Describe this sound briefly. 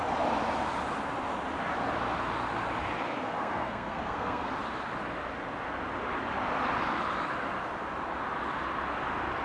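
Class 66 diesel locomotive's EMD two-stroke V12 engine under power as it draws a container freight train away, a steady drone with slow swells in loudness.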